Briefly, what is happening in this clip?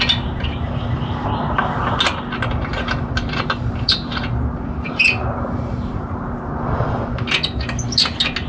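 Lug nuts being threaded onto a truck wheel's studs by hand: irregular light metallic clicks and rattles.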